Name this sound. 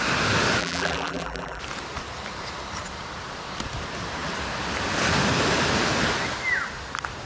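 ocean waves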